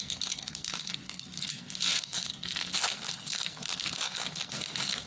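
Foil Pokémon card booster-pack wrapper crinkling and tearing, with rapid irregular crackles, as hands struggle to rip the pack open.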